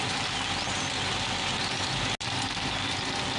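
Sliced onions frying in hot oil in a nonstick pan: a steady sizzle with fine crackles and pops. It cuts out for a moment about two seconds in.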